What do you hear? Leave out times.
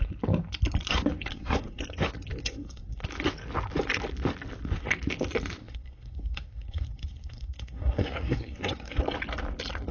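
Close-miked wet chewing and smacking of spicy fire-noodle wraps, a dense run of sticky clicks from the saucy noodles, broken by two short pauses.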